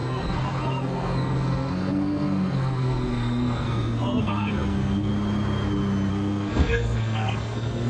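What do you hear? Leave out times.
Supercharged mini jet boat's engine running hard through river rapids, its pitch rising and falling as the throttle is worked, with a high whine that follows the engine speed and rushing water underneath.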